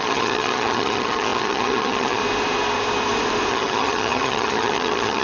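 Elegoo Mars resin 3D printer's cooling fan running steadily, a quiet whirring hum that sounds a bit like a computer fan.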